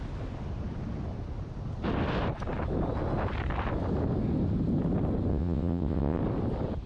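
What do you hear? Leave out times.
Strong wind buffeting the microphone, with breaking surf behind it.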